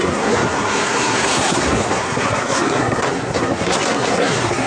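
Wind buffeting the microphone over the steady rush of rough sea aboard a boat, with two sharp knocks past the middle.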